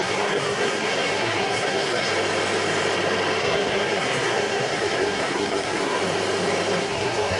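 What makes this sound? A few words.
belt sander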